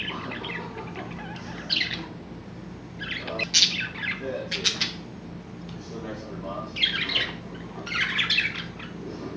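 Budgerigars chirping and chattering in short high-pitched bursts, a cluster every second or two, with two sharp clicks near the middle.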